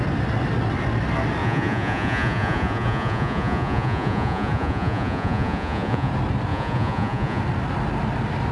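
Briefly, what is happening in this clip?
Steam locomotive 52.3879 moving slowly: a steady low rumble with hiss and no clear exhaust beat.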